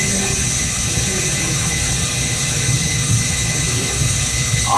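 Steady electrical hum and buzz, with faint voices in the background.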